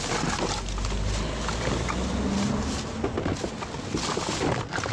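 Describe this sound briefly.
Irregular clattering, crunching and rustling of objects being handled and knocked together, as when rummaging through discarded rubbish.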